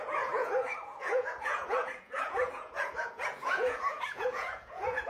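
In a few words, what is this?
dog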